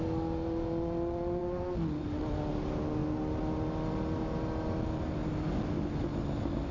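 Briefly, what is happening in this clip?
Kawasaki Z900's inline-four engine, through a loud aftermarket exhaust, accelerating hard.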